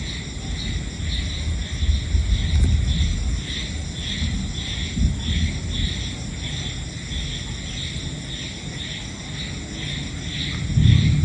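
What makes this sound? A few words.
insects, thunder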